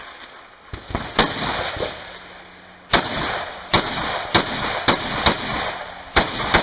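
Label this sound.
rifle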